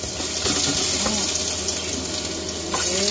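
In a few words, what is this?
frying food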